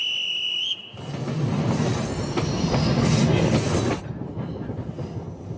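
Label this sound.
train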